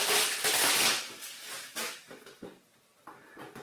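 Hands rummaging inside a box: loud rustling for about the first second, then fainter scattered taps and clicks as a boxed model car is handled.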